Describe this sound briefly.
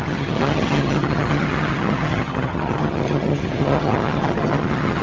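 Binliner freight train of flat wagons carrying waste containers rolling past behind a class 294 diesel locomotive, wheels clattering steadily over the rails.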